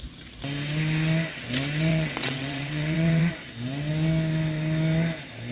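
A small motor running in spurts, starting under half a second in: a steady drone that drops out and comes back several times, sliding up in pitch at each restart and shifting between a lower and a higher speed. A few sharp clicks come through it.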